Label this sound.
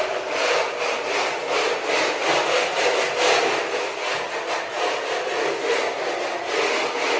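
putty blade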